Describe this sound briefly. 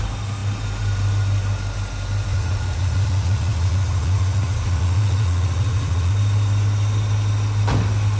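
A 1969 Chevrolet K5 Blazer's carbureted engine idling steadily.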